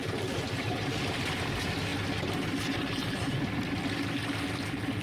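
A sailing yacht's inboard diesel engine running steadily at low revs while the boat manoeuvres slowly, with water trickling and sloshing by the hull. There is a single faint click about halfway through.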